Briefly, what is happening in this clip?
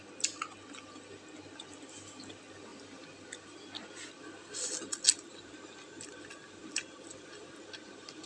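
Someone eating wonton noodle soup: quiet chewing and mouth sounds with scattered small clicks and ticks, over a faint steady hum.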